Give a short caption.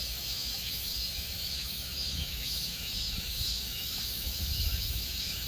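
Summer outdoor ambience by rice paddies: a steady high drone of insects.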